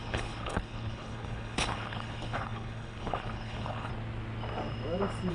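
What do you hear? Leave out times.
Sticks being handled and laid on a small campfire, with scattered snaps and clicks.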